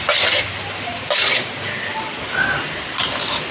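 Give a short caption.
Steel spoon clinking and scraping against a steel plate while scooping rice: about eight sharp clinks at uneven intervals.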